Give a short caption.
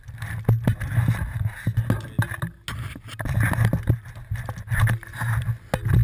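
Snowboarding noise picked up by a moving GoPro: wind buffeting the microphone and a snowboard scraping and sliding over snow.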